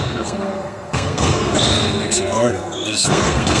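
Basketballs bouncing on a gym court: a few irregular sharp thuds, heard among voices.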